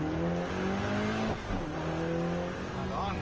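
Dallara Stradale's turbocharged 2.3-litre four-cylinder heard from inside the cabin under hard acceleration: the revs climb, drop at an upshift about one and a half seconds in, then climb again and level off.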